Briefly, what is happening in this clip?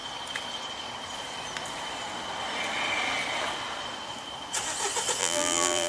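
A rake of Mark 1 coaches rolling away behind a departing English Electric Class 40 diesel locomotive, with the distant engine and wheels on rail.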